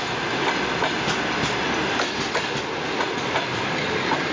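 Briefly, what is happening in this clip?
Passenger coaches of a departing train rolling past, their wheels clicking over the rail joints in a steady clatter over a rumble.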